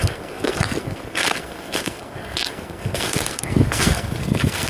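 Footsteps on a pine forest floor, irregular crunching of dry twigs and needles underfoot.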